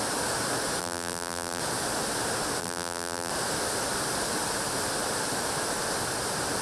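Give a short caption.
River rapids rushing over rocks in whitewater.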